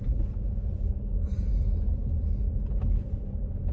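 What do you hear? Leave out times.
Car engine and road rumble heard from inside the cabin while parking.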